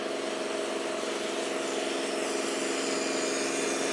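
A boat's engine running steadily, an even low drone that grows slightly louder.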